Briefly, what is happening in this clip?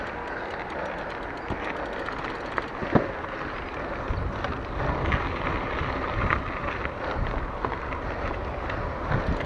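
Mountain bike riding over a dirt singletrack: tyres rolling on soil and stones, the bike rattling, with a few sharp knocks from bumps.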